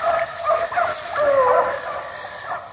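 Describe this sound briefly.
Pack of beagles baying in the distance as they run a rabbit, several dogs' voices overlapping.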